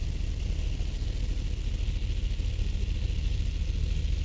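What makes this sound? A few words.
engine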